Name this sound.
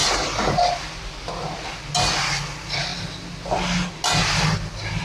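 stirring spoon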